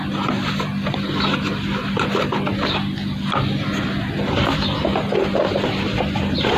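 Handling noise from a cardboard phone box and its insert being moved and tapped: scattered light clicks, taps and rustles, with one sharper click about three and a half seconds in, over a steady low hum.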